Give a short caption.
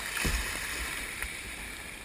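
River water rushing and splashing around a plastic kayak as it runs shallow riffles.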